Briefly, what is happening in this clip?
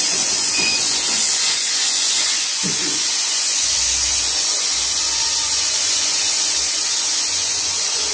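CNY computerized embroidery machine stitching a test design, its motor tone stepping up and down in pitch as the speed changes.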